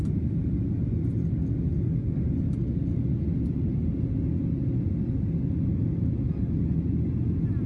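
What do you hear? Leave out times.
Jet engine and airflow noise inside the cabin of a Thai Lion Air Boeing 737 climbing after takeoff: a loud, steady low roar.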